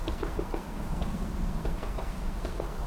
a nature reserve Morasko - woodpecker